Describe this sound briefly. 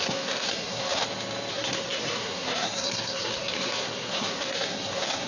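A small electric motor humming steadily at one pitch, with irregular sharp cracking and snapping over it.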